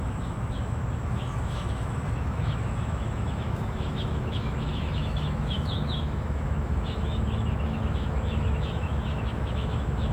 In Riverside Park, Under the bridge, Traffic Sound
Zoom H4n +Rode NT4
New Taipei City, Taiwan, 19 January, 15:26